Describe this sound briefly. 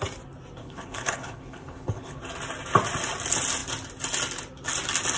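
Plastic inner bag of a cracker box crinkling as it is opened and crackers are taken out.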